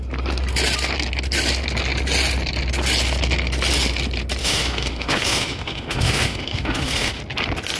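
Crushed-stone railway ballast scraping and clinking as a trackman digs and packs it beside a sleeper with a steel bar, in repeated strokes.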